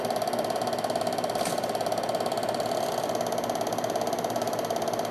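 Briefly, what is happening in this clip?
Film projector running steadily, the even mechanical whir of its film-advance mechanism with a constant tone.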